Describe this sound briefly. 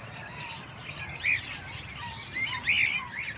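Many small caged birds, lovebirds and finches among them, chirping and twittering at once in short, high, overlapping calls.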